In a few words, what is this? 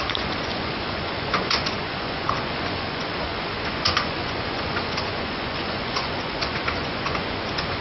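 computer keyboard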